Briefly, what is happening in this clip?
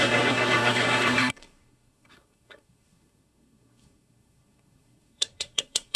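Belt-driven metal lathe running slowly in back gear while a drill bit bores through a part held in its three-jaw chuck.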